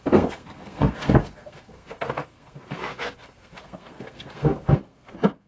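A homemade plywood belt sander being handled and tilted on its base: irregular wooden knocks and thumps with some rubbing and scraping between them. The loudest knocks come about a second in and again near the end.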